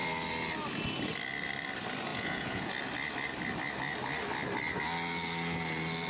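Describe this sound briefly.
Small 49cc petrol engine of a mini dirt bike running as it is ridden through street traffic.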